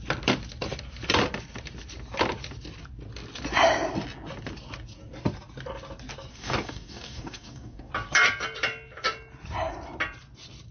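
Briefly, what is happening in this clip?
Irregular clicks, knocks and scrapes of plastic and metal parts being handled and pushed into place in a Honda Odyssey engine bay.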